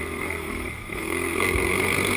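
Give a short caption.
Honda TRX450R quad's single-cylinder four-stroke engine under hard riding. The revs climb and fall over and over as the throttle is opened and shut, with brief drops between pulls. Short knocks and clatter from the machine come in over the bumps.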